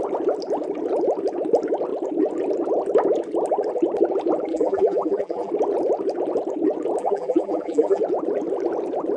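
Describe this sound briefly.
Steady bubbling water: a continuous dense stream of small bubbles, even in level throughout.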